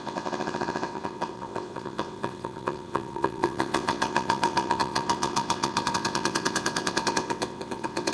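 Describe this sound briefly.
Small single-cylinder engine of a kids' dirt bike running with a rapid, even exhaust pulse. It grows louder as the bike rides close past.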